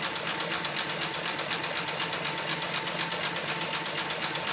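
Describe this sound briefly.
Heavy-duty cylinder-arm leather sewing machine with a #24 needle and 207 thread, stitching through thick layered leather at a fast, steady pace without a break: a rapid, even run of needle strokes over a steady hum.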